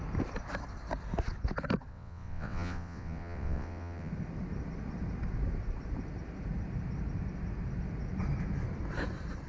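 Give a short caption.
Road traffic.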